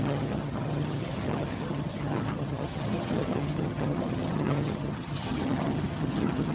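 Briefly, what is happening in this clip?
Wind buffeting the microphone and water rushing and splashing against an electric SUP board as it runs fast over the sea. A steady, loud, even noise with no distinct tone standing out.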